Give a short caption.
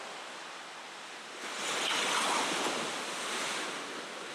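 Ocean surf: waves breaking and washing in a continuous rush.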